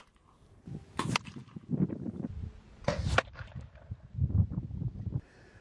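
A compound bow fires an arrow: one sharp snap of the string release right at the start. Quieter scattered handling noises follow, including two brief scrapes about one and a half and three seconds later.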